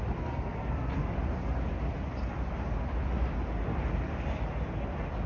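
Steady low rumble of a moving ferry's engines mixed with wind rushing over the microphone on deck.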